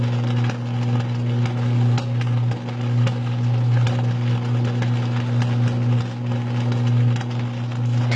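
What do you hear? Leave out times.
High-voltage electrical arc on overhead power distribution lines: a loud, steady low buzz with crackling over it. It is a fault arc from an overloaded line.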